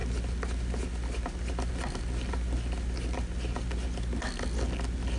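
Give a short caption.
Scattered clicks and knocks of plastic parts being handled and pressed into place on the underside of a robot vacuum.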